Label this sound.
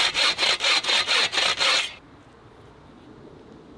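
saw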